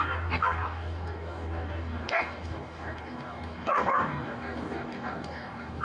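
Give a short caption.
A dog barking in short, sharp barks, about seven at irregular intervals, over a steady low hum.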